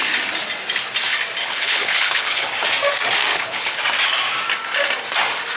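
Store background noise: a steady hiss with scattered light clatters and clinks of items being handled.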